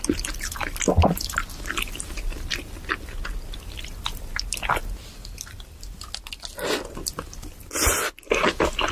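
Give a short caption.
Close-miked eating sounds: people chewing and crunching food, with dense crackly mouth clicks, recorded in ASMR mukbang style. The sound changes abruptly a few times where one eater's clip cuts to another's.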